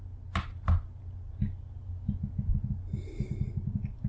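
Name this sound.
computer mouse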